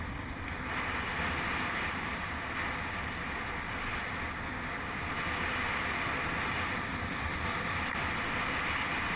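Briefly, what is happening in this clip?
Steady rush of wind over a helmet-mounted action camera, mixed with mountain bike tyres rolling on a gravel fire road.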